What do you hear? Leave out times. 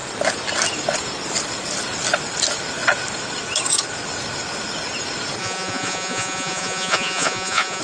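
A metal spoon scraping raw chitala (clown knifefish) flesh off the skin on a wooden board, with scattered sharp clicks and ticks.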